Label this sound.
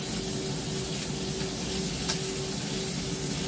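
range hood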